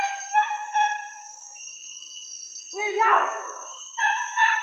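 Hunting dogs yelping in quick runs of short, high-pitched yelps: a cluster of four or five in the first second and a half, a louder one about three seconds in, and two more near the end. A steady high-pitched drone runs underneath.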